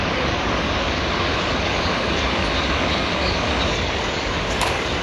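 Steady rushing of mountain waterfalls and stream water, with a few faint high bird chirps in the middle and a single brief click near the end.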